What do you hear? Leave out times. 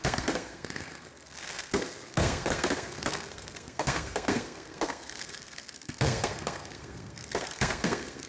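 Consumer fireworks going off close by in rapid runs of sharp bangs and crackles.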